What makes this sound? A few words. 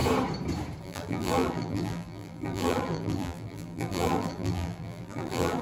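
stationary engine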